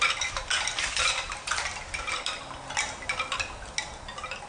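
Hand-made wind chime of sticks gathered from a forest, set swinging by hand and clacking together. A quick jumble of light wooden knocks, some ringing briefly, thins out and fades over a few seconds.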